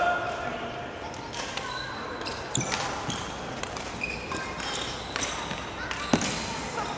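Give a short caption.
A player's footsteps and lunge landings on a wooden sports-hall floor.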